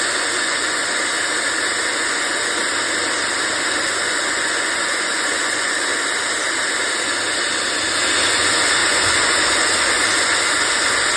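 Laifen Swift hair dryer switched on and running, a steady rush of air and motor noise that starts abruptly and grows slightly louder about eight and a half seconds in. Its noise level is neither loud nor very quiet.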